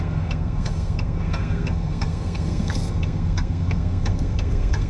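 Turn-signal indicator clicking steadily inside a vehicle cab, about three ticks a second, over the low hum of the engine and road noise as the vehicle turns into a parking lot.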